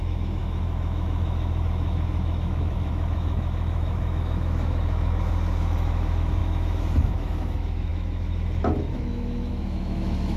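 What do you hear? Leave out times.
Caterpillar 966H wheel loader's six-cylinder diesel engine running steadily.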